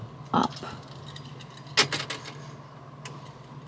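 A sharp click about two seconds in, followed by a few lighter clicks and a short light rattle, over a faint steady low hum.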